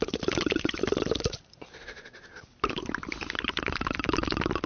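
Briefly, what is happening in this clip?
Close-miked ASMR mouth sounds: rapid wet tongue and finger fluttering at the lips, made behind hands cupped over the mouth.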